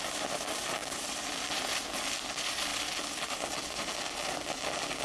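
Plasma cutter arc from a P80 torch on a 40-amp machine, fired with no air supply, running as a steady crackling hiss. Without air it does not cut; it only burns the top of the steel and burns up the nozzle.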